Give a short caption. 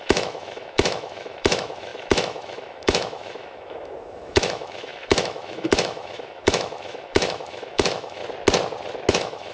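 A 5.56 mm BCM AR-15, run for years without oil or cleaning, firing about thirty-five semi-automatic shots without a stoppage.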